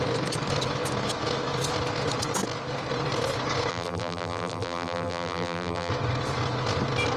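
Steady low mechanical hum with a few sharp metallic clicks as the turns counter and wire guide of a transformer coil winding machine are set by hand. The loudest click comes about two seconds in.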